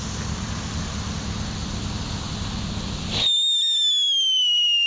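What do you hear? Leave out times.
A Funke Höllenfeuer ground firework burning with a steady hiss.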